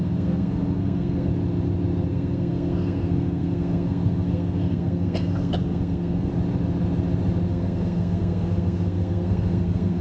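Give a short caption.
DB Class 612 RegioSwinger diesel railcar under way, heard from inside the passenger cabin: a steady diesel engine drone over the rumble of the running train.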